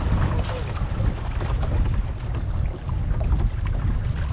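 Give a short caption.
Wind rumbling on a GoPro camera's microphone aboard a moving boat, with the boat's running noise and water hiss underneath.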